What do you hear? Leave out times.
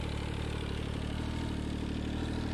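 MV Agusta Superveloce 800's three-cylinder engine idling steadily.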